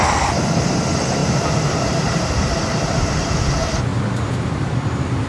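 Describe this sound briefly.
Steady hiss and low rumble from the C62 2 steam locomotive standing in steam, with smoke rising from its chimney.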